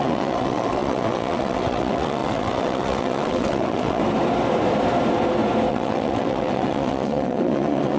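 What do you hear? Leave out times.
Car engine and tyre noise heard from inside a car driving a winding mountain road, steady throughout, with the engine note stepping up and down now and then. The recording is played back sped up.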